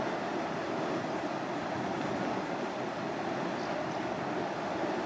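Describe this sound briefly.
Water rushing and churning as it pours out through the bottom sluices of closed lock gates into the channel below, a steady, unbroken rush: the lock chamber is being emptied to lower a boat.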